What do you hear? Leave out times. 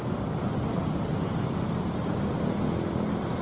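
Two coupled CC203 diesel-electric locomotives hauling a train past, their diesel engines running under a steady rumble of wheels on rail.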